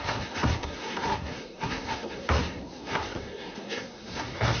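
Hands kneading a stiff samosa dough in a metal bowl: irregular dull thumps and rubbing as the dough is pressed and turned against the bowl.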